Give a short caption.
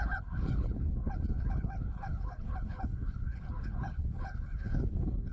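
Canada geese honking over a goose decoy spread, with wind rumbling on the microphone.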